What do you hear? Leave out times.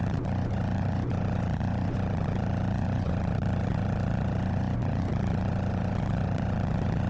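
Car subwoofers playing a loud, unchanging low bass drone made of a few steady tones, with faint clicks now and then.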